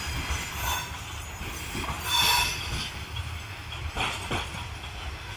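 Freight wagons rolling away on the rails: a steady low rumble with wheels clacking over rail joints now and then and a brief wheel squeal about two seconds in, fading slightly as the tail of the train recedes.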